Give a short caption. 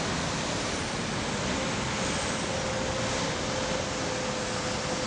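Steady roar of city street traffic heard from high above the road.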